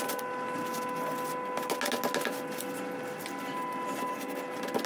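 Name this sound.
knife on cutting board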